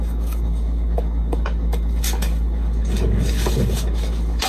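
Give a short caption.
Handling noise.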